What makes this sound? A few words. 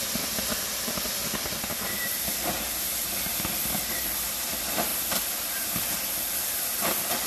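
cutting torch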